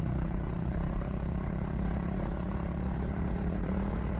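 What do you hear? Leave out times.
Yamaha XSR155's 155 cc single-cylinder engine and exhaust running at a steady cruise, heard from the rider's helmet.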